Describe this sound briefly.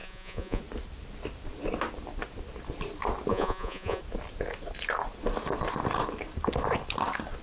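Close-miked eating of desserts: repeated bites and chewing, with many sharp crunches and clicks coming at irregular intervals.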